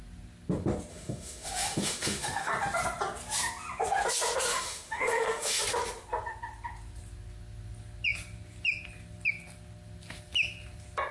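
Frizzle hen making low clucking calls mixed with a few knocks, then four short, high, downward calls near the end.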